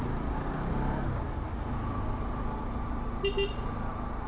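Motorcycle running at low speed through street traffic, a steady low rumble. A short high-pitched horn toot sounds about three and a half seconds in.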